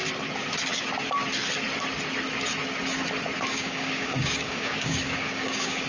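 Kitchen knife slicing a red onion held in the hand, with irregular clicks and a few short metallic rings as the blade and the falling pieces hit a stainless steel bowl. A faint steady low hum underneath.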